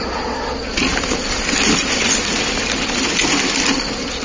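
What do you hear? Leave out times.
Wild honeybees buzzing steadily in a low drone around their disturbed nest, with a thin, steady, high insect note behind.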